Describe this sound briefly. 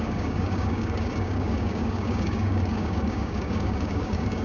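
A CB radio receiving on AM gives steady static with indistinct, garbled voices coming and going. Under it runs the steady road rumble of a moving vehicle.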